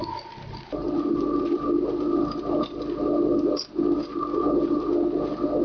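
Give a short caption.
Small concrete mixer running.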